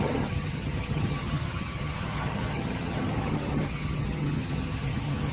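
Dyson cordless stick vacuum running steadily with a high motor whine as its motorised floor head is pushed back and forth over a doormat. There is a low thump near the end.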